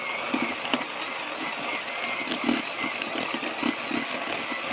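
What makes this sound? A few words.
hand mixer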